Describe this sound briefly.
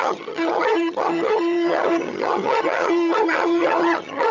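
A pack of hunting dogs barking and baying together in many overlapping calls. Under them a steady held note cuts out and comes back several times.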